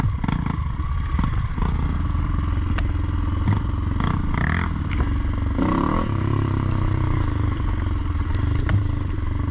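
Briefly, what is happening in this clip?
Dirt bike engine running while riding a trail, the throttle rising and easing, with scattered knocks and rattles.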